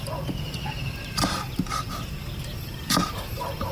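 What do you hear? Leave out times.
Cleaver chopping bell peppers on a wooden cutting board.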